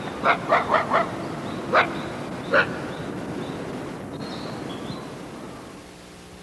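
A dog barking: four quick barks about half a second in, then two more spaced barks, and the barking stops after about three seconds.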